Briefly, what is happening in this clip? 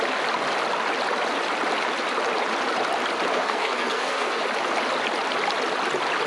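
River water flowing over rocks: a steady, even rush of moving water.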